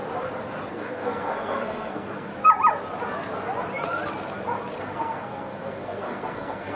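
A German Shepherd gives two sharp barks in quick succession about two and a half seconds in, over a steady background of distant voices.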